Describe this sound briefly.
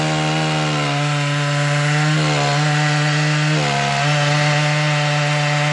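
Large chainsaw in an Alaskan-style chainsaw mill, running at full throttle while ripping a log lengthwise.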